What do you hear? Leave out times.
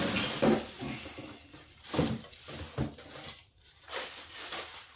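Plastic packaging rustling and crinkling in short bursts as bagged bike parts are lifted out of a cardboard box, with light clinks of the parts inside.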